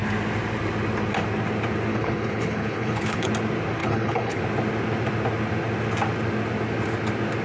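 Pliers and a soldering iron clicking and tapping against a circuit board: one sharp click just before one and a half seconds in and a few lighter taps later, over a steady low hum.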